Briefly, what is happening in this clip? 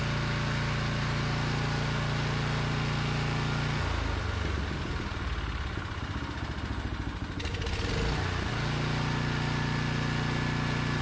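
Briggs & Stratton Snow Series single-cylinder engine on a John Deere snowblower running on a freshly fitted replacement carburetor, its speed stepped up and down with the throttle several times. It settles and holds steady at each higher speed, which the owner takes for a good test run.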